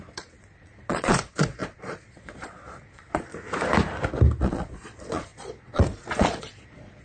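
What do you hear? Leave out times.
Cardboard shipping box being opened by hand: irregular scrapes, tearing and knocks of cardboard and packing tape.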